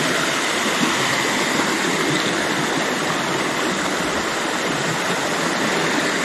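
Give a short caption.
Water rushing steadily down a rocky waterfall cascade, an even, unbroken hiss.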